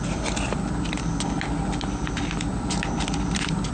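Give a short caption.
Foil probiotic sachet crinkling and being tapped and shaken as its powder is sprinkled onto chicken and rice.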